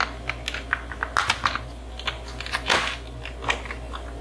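Plastic clicks and snaps as the top case of a disassembled Apple Macintosh keyboard, keycaps removed, is pressed down onto its base. Scattered light clicks, with two sharper snaps about a second in and about two and a half seconds in.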